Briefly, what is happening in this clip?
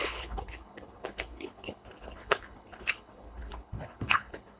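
A person eating close to the microphone: chewing, broken by sharp, irregular crunches and bites, several of them loud.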